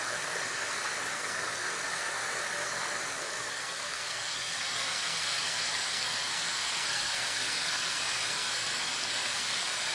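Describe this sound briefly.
Milling machine spindle running as an end mill cuts a keyway in a motor shaft, under the steady hiss of an air mist coolant sprayer and a low motor hum.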